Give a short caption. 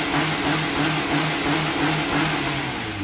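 2010 Mazda CX-7's 2.5-litre DOHC 16-valve four-cylinder engine idling.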